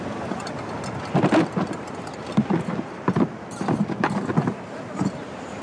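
A run of short, hard clacks at uneven intervals, several over a few seconds, bunched toward the middle and fading out near the end.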